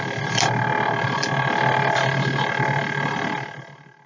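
Hands handling paper and a small metal compass embellishment on a journal page, with one sharp click about half a second in and two fainter ticks after it, over a faint steady hum.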